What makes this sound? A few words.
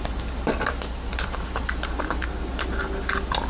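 plastic tub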